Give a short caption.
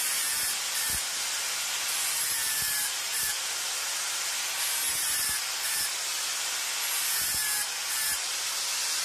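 Angle grinder grinding a steel punch clamped in a vise.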